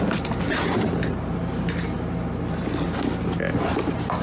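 Cardboard shipping box being opened and handled by hand: a sharp click at the start, a brief tearing, rustling scrape about a second in, then a few light scattered taps and clicks.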